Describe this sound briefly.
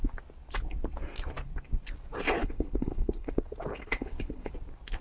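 Close-miked wet smacking and chewing of a mouthful of whipped-cream cake, a run of short sharp clicks, with a metal spoon scooping through the soft cream.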